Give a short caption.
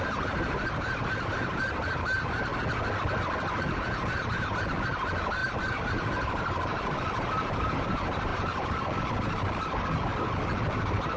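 Stacked horn loudspeakers of a competition sound system blaring a continuous, wavering, siren-like wail.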